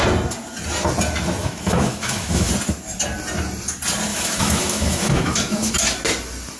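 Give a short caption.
Electric angle grinder with a sanding disc running at a steady pitch, with three loud hissing passes as the disc grinds weld spatter off a steel engine mount.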